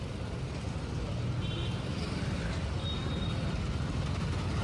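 Motorcycle engine running at low speed in slow, crowded street traffic, with the surrounding traffic noise, the whole growing gradually louder. The bike is a TVS Apache RTR 160 4V with a single-cylinder four-stroke engine. Two brief high beeps come about two and three seconds in.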